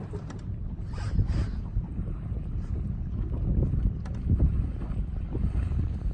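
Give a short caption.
Wind buffeting the microphone in uneven gusts, a low rumble, over the wash of water around a small boat.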